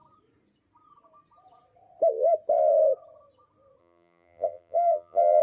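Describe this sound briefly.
Spotted dove cooing loudly in repeated short phrases. There are a few coos early on.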